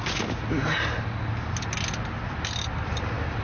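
Ratchet wrench with a 15 mm socket clicking in a few short bursts as it loosens an engine oil drain plug.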